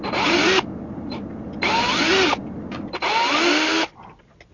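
Black+Decker cordless drill/driver running in four short bursts, about a second each, backing the last screws out of a Traxxas Stampede's plastic front differential housing.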